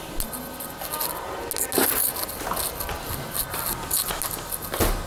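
Footsteps on a hard floor: a few sharp taps and scuffs, spaced irregularly.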